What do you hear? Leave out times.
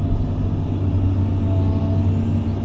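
Doosan DX180 excavator's diesel engine running steadily under load as the bucket digs into a dirt pile, with a whine from the hydraulics that comes and goes as the boom and bucket are worked. Heard from inside the operator's cab.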